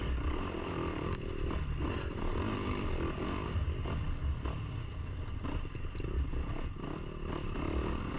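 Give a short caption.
Dirt bike engine running on a trail ride, its pitch rising and falling as the throttle opens and closes.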